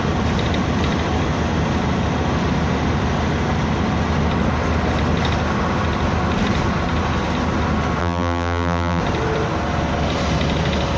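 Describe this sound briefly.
Cabin noise of a MAN Lion's City G articulated city bus under way: steady rumble of its rear-mounted E2876 straight-six CNG engine together with road and body noise.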